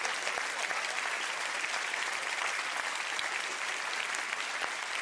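Large studio audience applauding, many hands clapping at a steady level.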